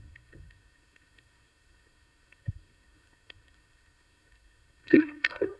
Filotas, Greece - Frozen water
-A soundscape
-A photo of the place
-Write the exact location and some infos about you
And we will post it ASAP
Περιφέρεια Δυτικής Μακεδονίας, Αποκεντρωμένη Διοίκηση Ηπείρου - Δυτικής Μακεδονίας, Ελλάς, 22 January